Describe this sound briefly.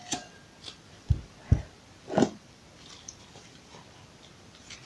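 Gloved hands kneading and pressing a blob of homemade snow slime (glue slime with artificial snow mixed in): faint scattered knocks and rubbing.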